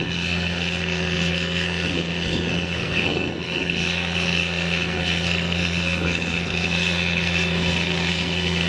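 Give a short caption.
Diesel engine of a Caterpillar Challenger MT765B rubber-tracked tractor running steadily under load, pulling a seven-furrow reversible plough through the soil.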